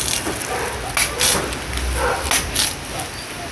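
Machete chopping into a coconut held in the hand: two sharp, short chops about a second and a half apart, the blade biting into the husk to open it.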